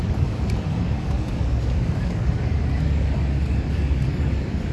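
Steady low rumble of outdoor city ambience, with a few faint ticks.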